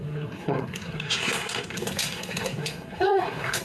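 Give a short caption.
Cutlery and a plate clinking and knocking on a kitchen counter in a scatter of light taps.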